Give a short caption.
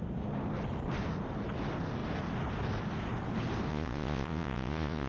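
2021 Sea-Doo RXP-X's supercharged Rotax 1630 three-cylinder engine and jet pump running hard at racing speed, heard from on board the ski. Steady water and wind rush goes with it, with a few short knocks.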